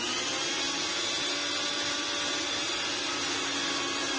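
Electric mixer grinder running at full speed, grinding rhododendron flowers with dried chilli, salt and mint into chutney: a loud, steady motor whine that begins to wind down at the very end as it is switched off.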